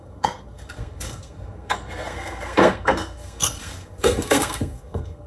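Baked buns being tossed in granulated sugar in a stainless steel bowl: a run of irregular clicks and knocks from the bowl, loudest around the middle.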